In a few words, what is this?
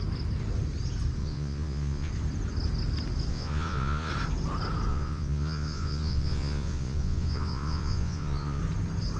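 insect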